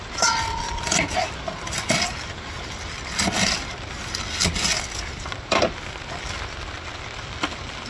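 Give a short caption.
Scattered knocks and clatters of kitchenware being handled during sauerkraut preparation, about seven in irregular succession.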